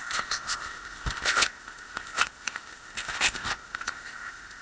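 Irregular clicks, knocks and scuffs close to the microphone of a small action camera carried by someone walking, over a faint steady whine.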